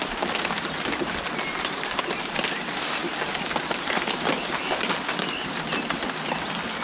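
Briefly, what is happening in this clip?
Light rain and drips pattering on a tarp overhead: scattered sharp drop ticks over a steady soft hiss.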